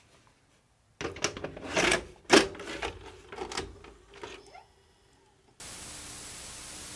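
A VHS video cassette recorder clicking and clunking for a few seconds as a tape loads into its mechanism. About six seconds in, a steady hiss of tape static begins.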